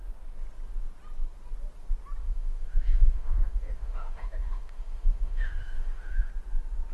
Soundscapes > Nature
children playing in the lake
children in the lake playing
children, field-recording, river, water